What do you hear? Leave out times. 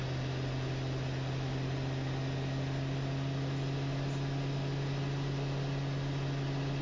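Turbocharged Rotax 915 four-cylinder engine and pusher propeller of a Niki Kallithea gyrocopter, heard from inside the cabin, running at a steady high power setting during the take-off roll.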